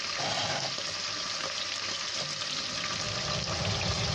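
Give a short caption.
Garlic and green chillies sizzling in hot olive oil in a stainless steel pot, stirred with a wooden spoon.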